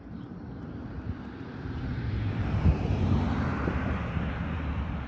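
A car passing on the road beside the walker: its tyre and engine noise builds, peaks about two and a half to three and a half seconds in, then fades.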